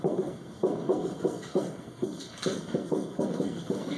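Dry-erase marker on a whiteboard while writing: a quick run of short taps and scrapes, several a second, as each stroke and digit goes down.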